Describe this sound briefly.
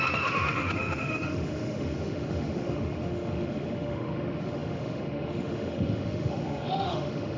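Steady hum of the blower that keeps a BMX airbag lander inflated.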